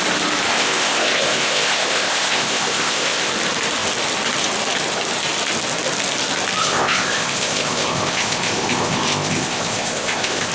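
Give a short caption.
Water from splash-pad play features falling and splashing onto a wet deck: a steady rain-like hiss with many small drip ticks through it.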